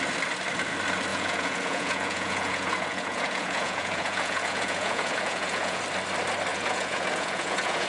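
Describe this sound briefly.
Kubota DC-70 Plus rice combine harvester running as it cuts through the crop.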